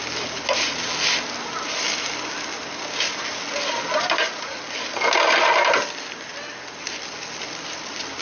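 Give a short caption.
Hash browns sizzling in a frying pan on a portable camp stove, with a metal spatula scraping and tapping the pan as they are stirred.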